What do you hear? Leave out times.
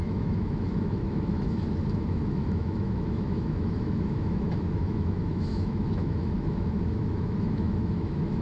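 Steady cabin rumble of a Boeing 737-800's CFM56 turbofans at idle as the airliner taxis, with a faint steady whine over the low roar.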